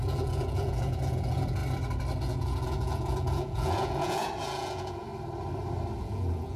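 Fifth-generation Chevrolet Camaro's engine running, a loud, deep exhaust rumble.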